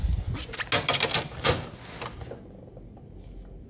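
Drafting tools handled on a drawing board: a low rub as the plastic set square is shifted across the paper, then a quick run of sharp clicks and taps lasting under a second, the loudest two about three-quarters of a second apart.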